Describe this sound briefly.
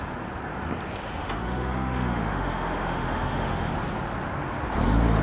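City road traffic heard from a bicycle: engines of nearby cars running and pulling away, their pitch rising and falling several times over a steady low rumble.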